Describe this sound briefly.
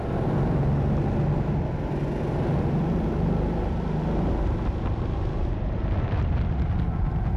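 Go-kart engine heard from on board, running hard at high revs.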